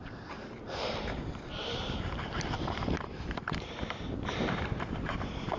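A man breathing hard between exercises, winded after a weighted carry, with a few scuffing footsteps and clicks on a dirt surface.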